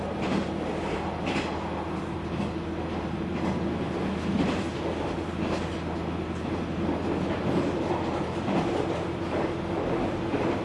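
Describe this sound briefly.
KiHa 120 diesel railcar running, heard from inside the car.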